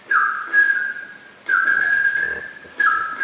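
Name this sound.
whistling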